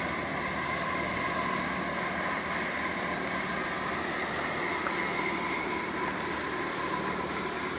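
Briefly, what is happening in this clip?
Steady drone of marine diesel engines and ship machinery from a tugboat and a container ship at close range, with a steady high whine running through it.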